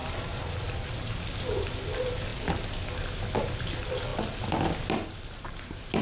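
Flour-coated snakehead fish pieces deep-frying in hot oil in a wok, a steady sizzle. Sharp pops and crackles come in the second half, the loudest a little after four and a half and five and a half seconds in.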